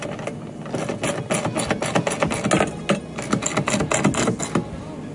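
Hand ratchet wrench clicking in quick bursts as it runs a nut onto a bolt of the mounting bracket, from about half a second in until near the end.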